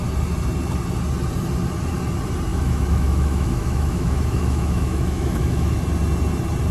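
Low, steady rumble of a car moving slowly through congested traffic, heard from inside the car; it grows a little louder about three seconds in.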